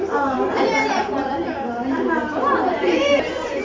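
Indistinct chatter of several voices talking at once, with no one voice clearly in front.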